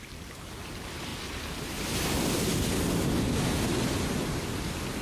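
A rushing, surf-like noise that fades in, swells to its loudest about three seconds in, then eases off.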